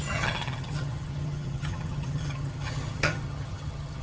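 Fingers and a modelling tool rubbing and scraping on clay, in a few short strokes, the clearest near the start and just after three seconds. A low steady hum lies underneath.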